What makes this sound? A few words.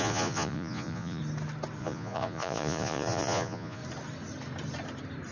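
cordless drill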